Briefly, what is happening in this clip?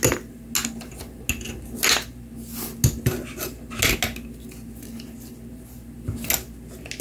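Irregular clicks, taps and light metal clinks of airsoft rifle parts and small tools being handled and set down during a handguard swap, with a steady low hum underneath.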